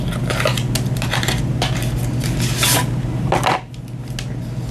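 Eyeshadow palette being handled and opened with long acrylic nails: scattered rustling and light taps, then two sharp clicks about three seconds in.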